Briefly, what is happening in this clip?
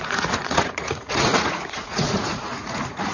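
Clear plastic zip bag crinkling as it is opened and handled, with the NovelKey Cream mechanical keyboard switches inside rattling and clicking as they are tipped out onto a desk mat.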